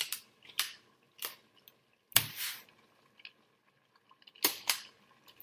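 A compact Joseph Joseph can opener being fitted onto a tin can and twisted. It gives a series of sharp clicks and snaps at irregular intervals, the loudest a single knock about two seconds in.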